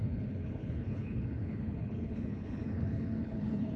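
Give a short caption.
Double-stack intermodal well cars rolling past on the main line: a steady rumble of steel wheels on rail, with faint high tones coming and going.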